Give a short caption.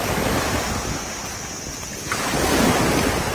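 Small sea waves washing in over a sandy shore, a steady surf hiss.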